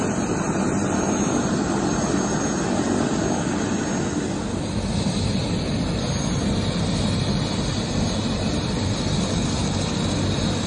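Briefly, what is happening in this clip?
Light helicopter running on the ground, engine and turning rotor making a steady rushing noise.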